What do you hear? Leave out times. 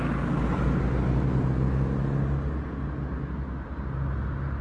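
Road traffic on a city street.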